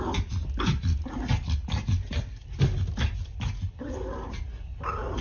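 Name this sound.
dog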